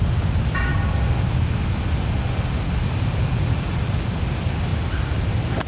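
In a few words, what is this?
golf club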